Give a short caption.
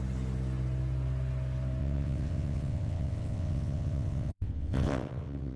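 Honda S2000 four-cylinder engine and exhaust.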